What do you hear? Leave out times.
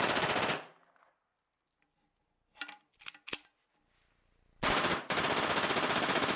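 Tippmann .22 LR belt-fed M1919-style machine gun firing full-auto.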